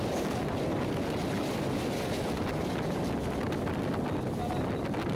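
EMU local train running, heard on board: a loud, steady rush of wheel, track and air noise, with wind buffeting the microphone.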